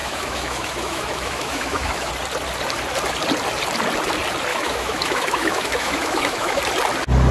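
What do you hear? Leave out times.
Steady rushing of a shallow, rocky mountain creek flowing over stones.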